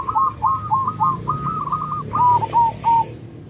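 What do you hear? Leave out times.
Zebra dove (perkutut) singing.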